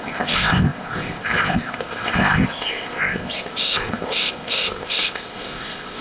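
A pride of young lions and lionesses growling and snarling as they feed together on a giraffe carcass, with a string of short, harsh calls.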